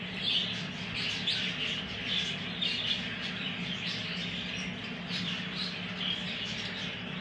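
Budgerigars chattering and chirping continuously in a birdroom, a dense busy warble of short calls, over a steady low hum.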